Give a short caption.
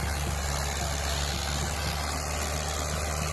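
Tractor diesel engine running hard and steadily under load, pulling a disc plough through the soil.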